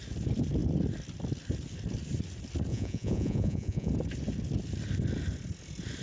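Wind buffeting the microphone while cycling: an uneven low rumble that swells and drops every second or so.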